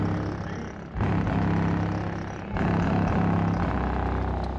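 Deep bass notes of a rap track played loud through Sound Qubed HDS 12-inch car subwoofers, heard from outside the car. Each low note is held for a second or two, with new hits coming in about a second in, just under three seconds in and near the end.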